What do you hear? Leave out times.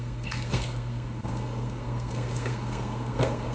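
Close-miked eating sounds: sauce squished out of a packet onto a fried chicken sandwich.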